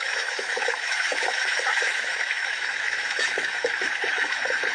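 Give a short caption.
Water gushing from a hose and splashing onto a stone surface as something is washed by hand.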